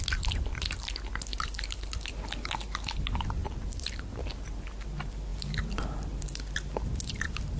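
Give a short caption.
Many irregular crisp clicks and crunches, close and dry, over a steady low hum.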